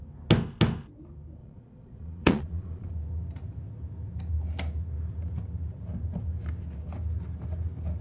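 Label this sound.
hammer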